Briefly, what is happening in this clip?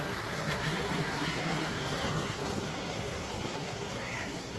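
Water gushing steadily from a solar-powered tubewell's outlet into its pool.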